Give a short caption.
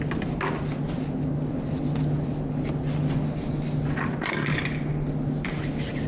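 A steady low machine hum, with a few light clicks and knocks of small objects being handled.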